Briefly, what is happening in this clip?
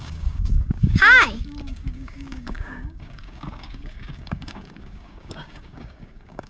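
Shoes stepping and scuffing on loose limestone rock as hikers scramble up a steep rocky trail, with many sharp irregular clicks and a couple of low rumbles.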